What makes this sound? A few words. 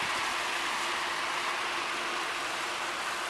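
waterfall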